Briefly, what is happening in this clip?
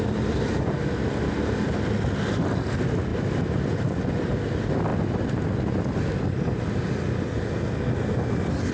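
Motorcycle engine running while riding along a road, over steady road noise.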